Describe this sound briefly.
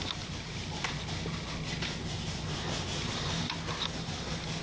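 Paintbrush scrubbing paint onto a canvas, a steady scratchy rubbing.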